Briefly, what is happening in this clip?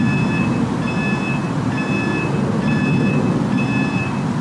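Level crossing warning alarm beeping repeatedly at one steady pitch as the crossing closes for an approaching train, over a low rumble.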